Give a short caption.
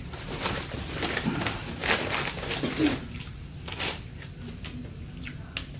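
Plastic bag rustling and crinkling in short bouts as it is handled.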